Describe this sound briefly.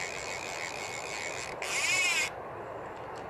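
Fly reel clicker buzzing as the spool turns during the fight with a steelhead.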